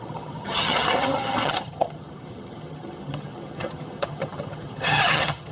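Cordless power driver spinning in two short runs, about a second long and then about half a second, tightening hose clamps on the engine's intake air duct, with a sharp click at the end of the first run.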